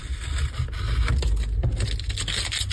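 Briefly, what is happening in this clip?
Blue painter's tape being peeled off the edges of a sheet of painting paper, with rustling and rubbing of the paper.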